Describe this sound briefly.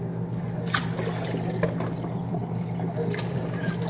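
Tap water pouring into a pressure cooker pot of meat pieces, over a steady low hum.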